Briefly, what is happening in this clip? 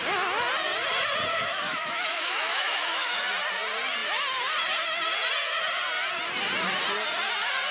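Several radio-controlled nitro sprint cars' small two-stroke glow engines racing together, their overlapping high-pitched whines rising and falling as they rev up and back off around the oval.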